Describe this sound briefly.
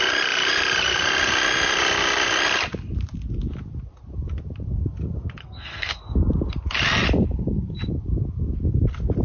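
Cordless power saw making a hinge cut in a tree branch.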